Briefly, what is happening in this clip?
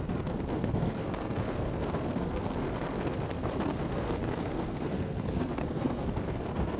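Storm waves surging and breaking in a steady roar against a stone groyne, with heavy wind buffeting the microphone.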